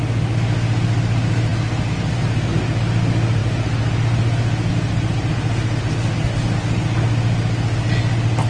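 Steady low hum under an even hiss, unchanging throughout, with a short sharp tick near the end.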